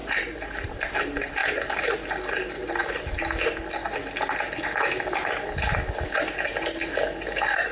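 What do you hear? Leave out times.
A cat crunching dry kibble.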